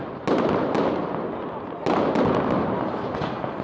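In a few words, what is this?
fireworks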